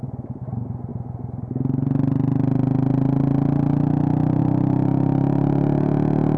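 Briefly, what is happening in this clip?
Modenas Kriss motorcycle engine and exhaust under way.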